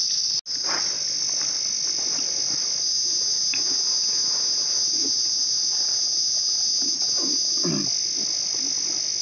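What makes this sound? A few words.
insects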